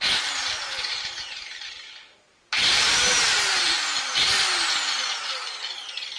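Black & Decker angle grinder switched on three times with no disc fitted, running free. Each time the motor whine starts suddenly, then falls in pitch and fades as it winds down after the switch is released.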